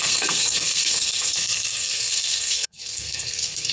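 Sliced onions, nigella seeds and green chillies sizzling in hot mustard oil in an aluminium pot while being stirred with a spoon. The sizzle cuts out for an instant about three seconds in, then returns quieter.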